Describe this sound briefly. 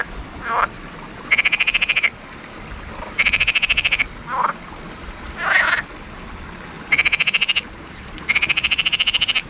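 Frogs croaking at a stream.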